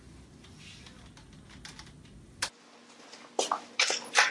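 Typing on a computer keyboard: soft, quick key clicks over a low room hum. After about two and a half seconds the sound cuts off, and a few sharp clicks and knocks follow near the end.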